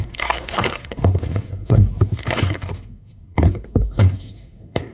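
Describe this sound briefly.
Blocks of gym chalk being squeezed and crumbled by hand: dense crisp crunching and crackling as the chalk breaks into crumbs and powder.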